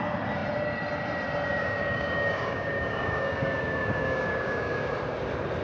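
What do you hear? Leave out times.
Airbus A321neo prototype jet airliner flying past on its landing approach.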